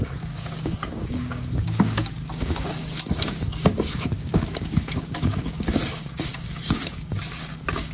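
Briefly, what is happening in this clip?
Hands mixing and squishing chopped, marinated duck pieces in a metal bowl: irregular wet squelches and knocks of meat and bone against the bowl, over a steady low hum.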